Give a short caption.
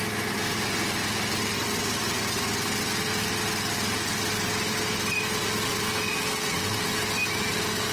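Engines of heavy crane trucks running steadily under load while hoisting an overturned tanker.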